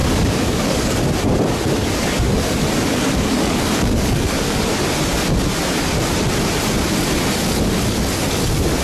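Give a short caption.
Category 4 hurricane winds with wind-driven rain blowing steadily and buffeting the microphone.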